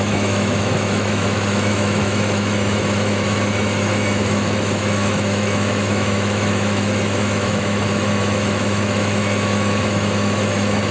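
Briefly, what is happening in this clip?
New Holland 3630 Super Plus tractor's three-cylinder diesel engine running under way at a fixed throttle, an even, unchanging drone heard from the driver's seat.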